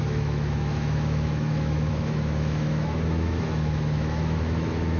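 Ski boat's engine running steadily at speed, a constant low drone, with the rush of water and wind over the hull.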